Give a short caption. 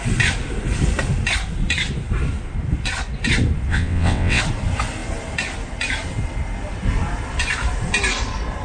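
Metal wok ladle scraping and clinking against an aluminium wok in repeated, irregular strokes while stir-frying, with the food sizzling in the pan.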